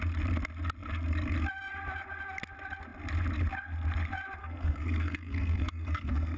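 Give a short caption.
Mountain bike riding over a rough trail, heard from a bike-mounted camera: a steady low rumble of wind and tyres with frequent knocks and rattles from the bike as it runs over the ground.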